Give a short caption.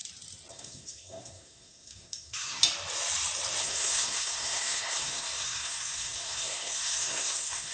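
Puris for pani puri deep-frying in hot refined oil in a steel kadhai, the oil sizzling.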